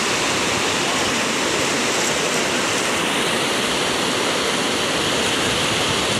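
Fast-flowing river rushing over rapids, a steady, even wash of water noise.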